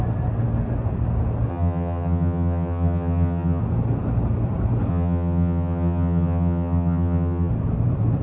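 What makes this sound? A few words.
train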